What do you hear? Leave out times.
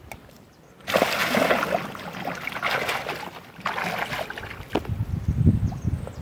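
Shallow water splashing as a released fish thrashes free from a wader's hands and swims off.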